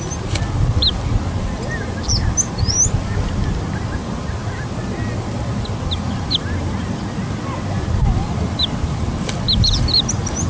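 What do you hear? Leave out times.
Chicks peeping: short, faint, high cheeps in quick runs of several at a time, over and over.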